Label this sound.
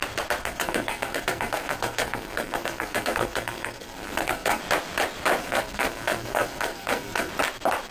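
dancing footsteps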